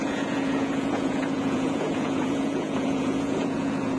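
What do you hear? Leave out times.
JCB 3DX backhoe loader's diesel engine running steadily under load as the backhoe arm digs into dry soil, with a few faint knocks.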